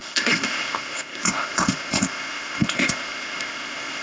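A series of quiet, sharp clicks from a computer mouse and keyboard: about eight in all, in irregular singles, a pair and a quick run of three.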